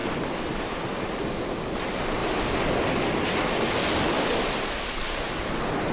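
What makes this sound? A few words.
ocean waves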